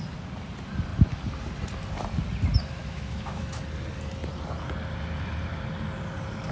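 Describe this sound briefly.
Outdoor street sound: scattered knocks and short high chirps.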